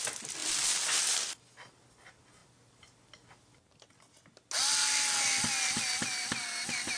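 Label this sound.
power drill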